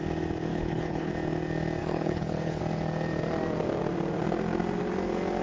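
Kawasaki Ninja 250 FI's parallel-twin engine running at fairly steady revs while riding, heard from on the bike.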